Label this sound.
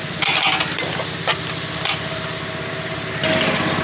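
engine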